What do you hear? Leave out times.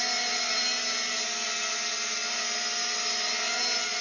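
Walkera Rodeo 110 mini quadcopter's motors and propellers whining steadily in a hover.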